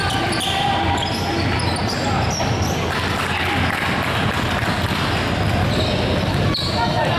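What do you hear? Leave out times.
Basketball bouncing on a hardwood gym floor during play, with scattered knocks against a continuous echoing hubbub of players' and spectators' voices in a large hall.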